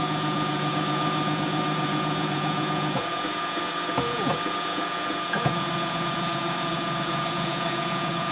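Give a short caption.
Homemade 3D printer running a print.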